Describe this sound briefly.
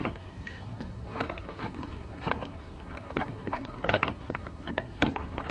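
Plastic trim covers being worked back into place over the hardtop brackets behind the seats of a Honda S2000: irregular clicks, knocks and short scrapes of plastic parts being pushed and fitted together.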